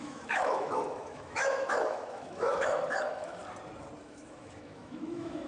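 A dog barking: three barks about a second apart, then one more near the end.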